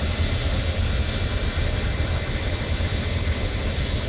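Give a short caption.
Steady low rumble with a faint even hum over it: the background machinery and ventilation noise of a ship's bridge.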